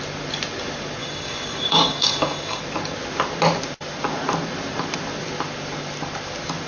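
Small, irregular clicks and taps as a thin tube is worked into the spout of a glass storm-glass barometer globe, the tube and fingertips knocking against the glass. The sharpest click comes about one and a half seconds in, with a few lighter ones after it.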